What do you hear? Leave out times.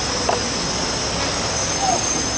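Steady high-pitched insect chorus, crickets or cicadas, running unbroken.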